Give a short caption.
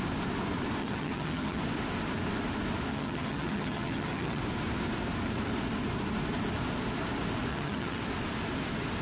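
75-ton-class liquid-propellant rocket engine firing steadily on a test stand.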